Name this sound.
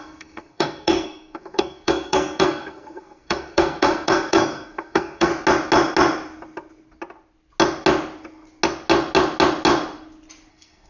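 hammer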